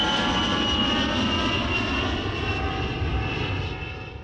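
Jet airliner passing in flight: engine noise with a high whine that slides slowly down in pitch, fading away near the end.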